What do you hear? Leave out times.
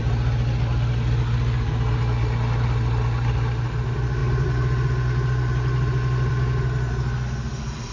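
MerCruiser sterndrive boat engine idling smoothly and steadily, run out of the water on a flush hose.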